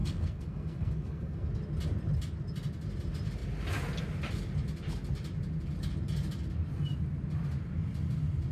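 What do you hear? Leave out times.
Steady low rumble of a car's engine and tyres on the road, heard from inside the moving car, with occasional small knocks.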